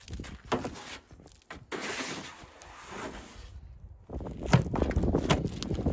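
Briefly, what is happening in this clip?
Long-handled snow brush sweeping wet, heavy snow off a pickup truck's bed rails and side panel: irregular swishing and scraping as clumps of snow slide off.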